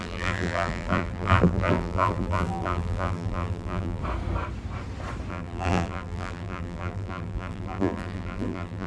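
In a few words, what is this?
dog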